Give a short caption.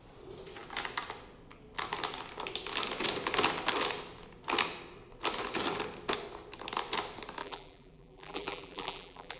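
Crinkling of a shiny plastic snack packet handled by hand: irregular bursts of crackling.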